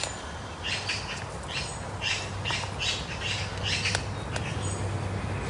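Bird giving a series of short, harsh squawking calls, several a second at times, over a faint steady outdoor hum.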